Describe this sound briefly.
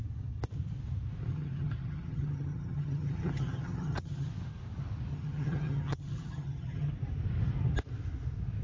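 Aerial fireworks shells bursting one after another.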